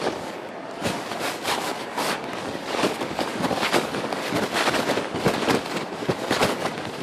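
Pocket fabric rubbing and scraping against a smartphone's microphone as its owner walks: a loud, dense, irregular crackling.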